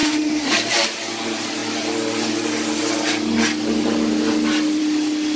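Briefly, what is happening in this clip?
Pressure washer running with a steady motor hum and the hiss of its spray.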